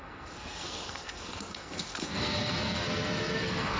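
Outdoor background noise with a few light clicks, then from about two seconds in a car engine running close by with a steady low rumble.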